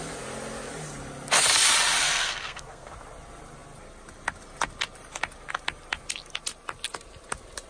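A car tyre crushes a pressurised container of foam, which bursts with a sudden loud hiss of spraying foam lasting about a second. Later, a quick run of about a dozen sharp pops as the tyre rolls over a row of liquid laundry detergent pods and bursts them one after another.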